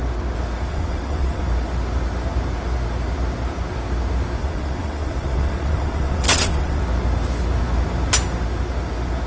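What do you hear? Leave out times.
Glass furnace burner running with a steady low rumble.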